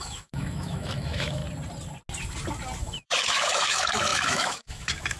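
Short cooking clips cut together. The loudest, about three seconds in, is water poured into a metal cooking pot, a splashing rush lasting about a second and a half, followed by a few sharp clicks.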